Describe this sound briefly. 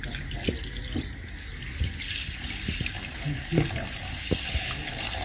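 Water running and splashing in two long spells.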